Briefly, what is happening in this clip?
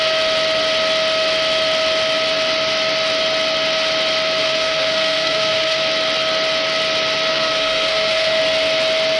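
Extrusion blow molding machine for 4-gallon HDPE bottles running: steady loud machine noise with a constant high whine.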